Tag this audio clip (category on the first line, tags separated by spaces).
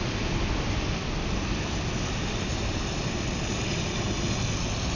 Sound effects > Vehicles
bus transportation vehicle